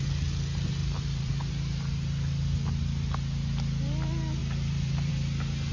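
A steady low mechanical hum at one unchanging pitch, with a short rising-and-falling tone about halfway through.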